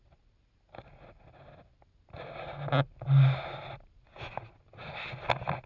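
A person crawling over the plastic vapour barrier on a crawlspace floor: crinkling and scraping in bursts, with a short low grunt about two and a half seconds in, the loudest part.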